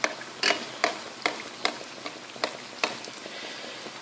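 Matlou' flatbreads sizzling steadily in hot oil in a frying pan, with a metal spoon clinking against the pan two or three times a second as oil is spooned over their tops; the clinks stop about two and a half seconds in and the frying hiss carries on.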